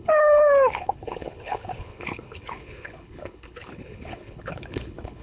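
Alaskan Malamute chewing and crunching a raw turkey wing, bone and all, in small irregular crunches. About half a second in comes a short, loud, high squawk-like call that drops slightly in pitch as it ends.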